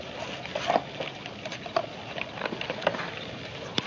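Dogs eating dry kibble off a hard floor: irregular crunching and clicking as the pellets are picked up and chewed.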